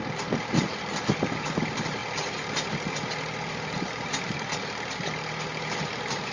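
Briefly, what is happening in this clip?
Tractor diesel engine running steadily, driving a PTO-powered post hole digger auger that bores into dry, hard soil.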